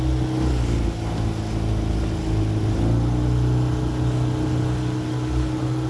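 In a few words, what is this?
outboard motor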